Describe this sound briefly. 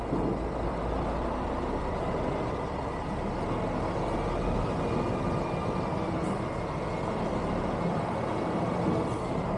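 Heavy lorry's diesel engine running at low revs while manoeuvring slowly, heard from inside the cab, with a faint whine that rises and falls.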